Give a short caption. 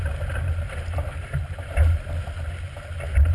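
Water rushing and splashing against the hull of a small plywood sailboat sailing heeled in choppy water, with wind buffeting the microphone as a low rumble.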